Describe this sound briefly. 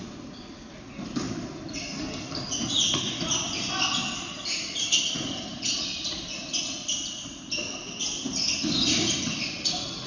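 Basketball being dribbled on a hardwood gym floor during a game, a run of sharp bounces, with players' and spectators' voices in the hall.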